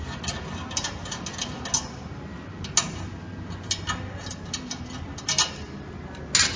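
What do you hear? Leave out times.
Light metallic clicks and a few sharper clanks as a sheet-metal belt guard is handled and bolted on over an engine's belt drive, over a low steady hum.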